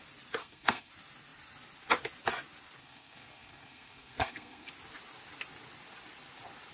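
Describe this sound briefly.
Pumpkin fritters deep-frying in hot oil in a frying pan.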